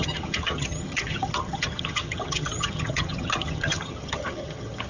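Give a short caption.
A metal spoon stirring a liquid egg-and-milk mixture in a large metal plate.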